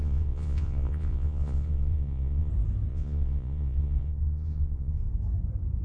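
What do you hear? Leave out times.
Steady low hum of a passenger ferry's onboard machinery.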